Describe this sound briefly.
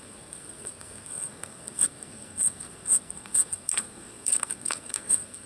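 Small hobby parts being handled: irregular sharp clicks and light taps.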